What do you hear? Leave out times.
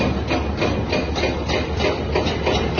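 Hydraulic breaker on a LiuGong excavator hammering rock with rapid, evenly spaced blows over the low hum of the excavator's engine.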